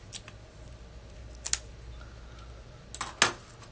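A few light clicks and taps of a pointed craft tool and fingertips on paper while peeling the paper backing off mini foam adhesive dots, the sharpest clicks near the end.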